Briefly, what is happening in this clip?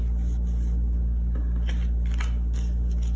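Tarot cards being picked up off a table and stacked into the deck: scattered light clicks and taps of card edges on the tabletop and on each other, over a steady low hum.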